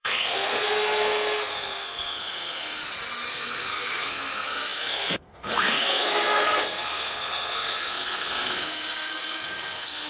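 Makita DHS660 18V brushless cordless circular saw cutting through wood, in two long stretches with a brief break about five seconds in. Each stretch opens with a rising whine as the blade comes up to speed, and the pitch sinks a little as the blade works through the board. The sound cuts off suddenly near the end.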